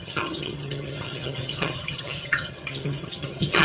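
Water running from a tap into a sink, with splashing and short knocks from things being handled in it; a louder splash comes near the end.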